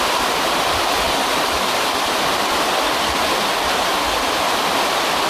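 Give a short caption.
Alpine mountain stream, the Bacherlochbach, rushing steadily over a bed of stones and gravel.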